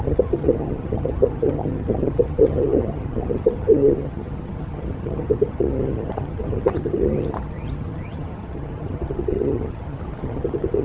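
A pigeon cooing off and on in low, rolling coos, with faint chirps of small birds in the background.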